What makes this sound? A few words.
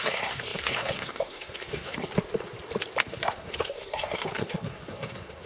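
water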